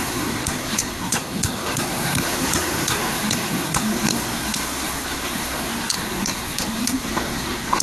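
A series of sharp knocks at a steady pace of about three a second, in three runs with short pauses between them.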